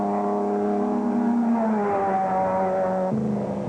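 Racing sports car engines running at high revs, a steady pitched engine note. The note shifts about two seconds in, then cuts abruptly to a different engine sound near the end.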